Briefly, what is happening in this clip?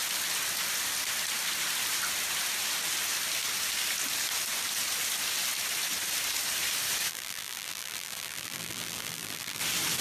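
Heavy thunderstorm rain mixed with small hail pelting brick pavers: a steady dense hiss with scattered sharp ticks of hailstones striking.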